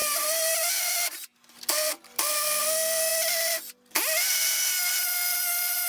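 DeWalt cordless hammer drill boring into a concrete block wall with a masonry bit. It stops and restarts a few times, spinning back up in pitch each time. The bit is stuck on a hard spot it won't drill past, which the owner jokes is 'a diamond in the wall'.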